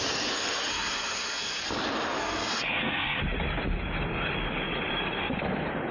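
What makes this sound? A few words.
RC truck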